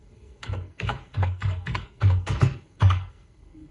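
Typing on a computer keyboard: a quick run of about eight keystrokes starting about half a second in, then one more key near the end.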